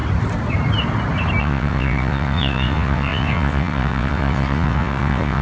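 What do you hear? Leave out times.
Small birds chirping in short, scattered calls over a steady low outdoor rumble.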